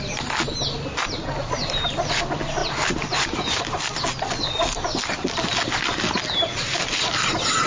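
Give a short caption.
Cleaver cutting banana blossom on a wooden chopping board.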